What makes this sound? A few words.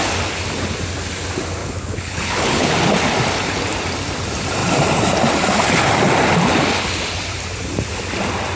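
sea waves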